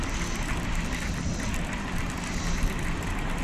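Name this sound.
kayak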